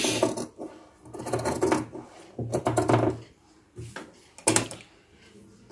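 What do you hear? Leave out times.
Large tailor's scissors cutting through cotton fabric in several stretches, with the cloth rustling as it is handled. A few sharp clicks come between them.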